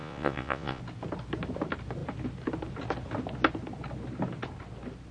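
Boot footsteps on wooden boards: several people walking and climbing steps, a scatter of irregular knocks and taps several times a second over a faint low hum.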